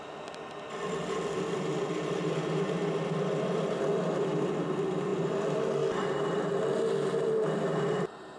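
Belt grinder with a coarse 36-grit belt profile-grinding the edges of a forged EN9 steel axe head. The steel is pressed into the running belt from about half a second in, giving a loud, steady grinding that cuts off abruptly near the end.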